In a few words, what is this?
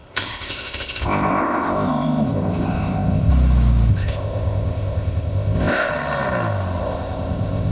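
car engine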